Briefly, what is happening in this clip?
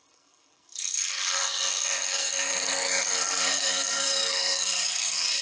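A gouge cutting into spinning wood on a woodturning lathe while hollowing a small bowl: a dense, steady scraping hiss of shavings being peeled off, over the lathe's low hum. It comes in four long stretches broken by three short, completely silent gaps.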